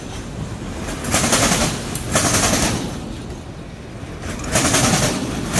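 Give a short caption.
Freight train of autorack cars rolling past.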